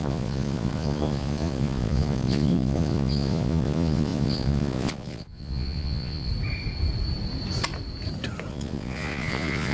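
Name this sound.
rumble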